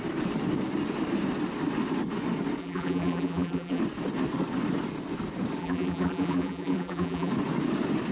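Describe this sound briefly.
Dog sled gliding over packed snow behind a running team: a steady rumbling hiss of the runners on the snow.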